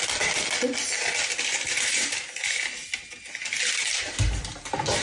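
Paper sachets crinkling and small kitchen items clinking and clattering as cupboards are rummaged through, with a dull thump about four and a half seconds in.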